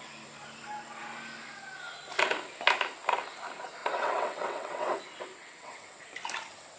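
A bucket hauled up out of a well on a rope: a few sharp knocks and clatters as it bumps the well wall, then about a second of water splashing and sloshing as it comes over the rim, and a couple of light clicks near the end.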